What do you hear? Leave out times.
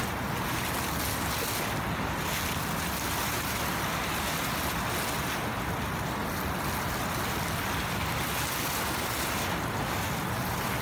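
Wind buffeting the microphone over the steady rush of river water, with a low rumble underneath.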